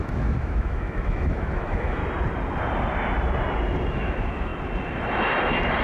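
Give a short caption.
Jet engines of an Airbus A330-300 on final approach.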